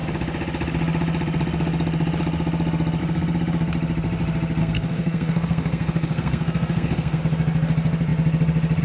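Suzuki GZ150's single-cylinder four-stroke engine running steadily at low revs, with a fast, even exhaust pulse and one steady pitch, getting slightly louder toward the end.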